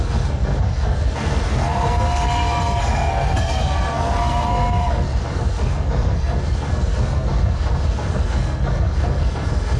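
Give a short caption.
Steam train sound: a steady rhythmic chugging.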